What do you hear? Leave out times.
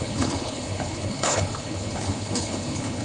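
A ladle stirring soup in a large metal pot, scraping and clinking against the pot, over a steady low hiss from the simmering pot.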